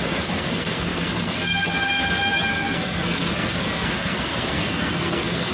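Steady background traffic noise with a vehicle horn sounding once, about one and a half seconds in: a single flat, steady tone lasting about a second and a half.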